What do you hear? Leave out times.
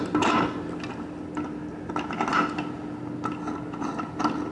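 Plastic puzzle box's turning knob and inner locking mechanism clicking as it is twisted to close the box.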